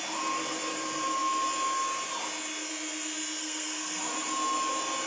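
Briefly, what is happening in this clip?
Vertical UV wall printer running: a steady hum from its air-cooling fans, with the print carriage's brushless servo motor whining as the head sweeps back and forth.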